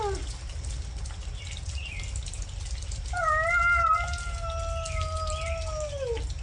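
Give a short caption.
Cats yowling in a territorial standoff.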